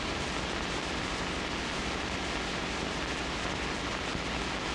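Low, steady hiss of an old 16mm film soundtrack, with no distinct machine sound or other event.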